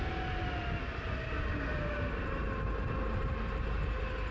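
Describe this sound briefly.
Compact wheel loader's diesel engine running as it drives up with a load on its forks, with a whine that wavers and slowly falls in pitch.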